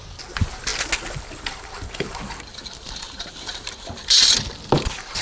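Water lapping against the hull of a small fishing boat drifting at sea, with a short loud hiss about four seconds in and a few knocks just after it.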